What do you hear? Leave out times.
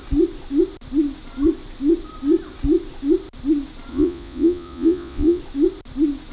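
Biak coucal calling.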